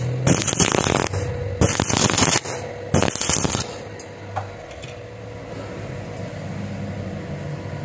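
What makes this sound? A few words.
arc welder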